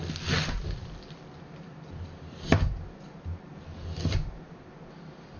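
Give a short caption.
Kitchen knife chopping vegetables on a plastic cutting board: a few separate strokes through garlic chives.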